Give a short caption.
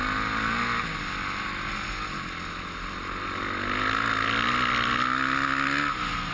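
Honda CRF450R's single-cylinder four-stroke engine revving up and down as the dirt bike is ridden hard around the track, heard from the rider's helmet.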